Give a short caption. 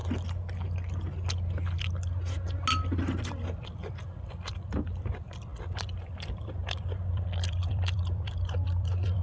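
Close-miked chewing and crunching of food, raw vegetables among it.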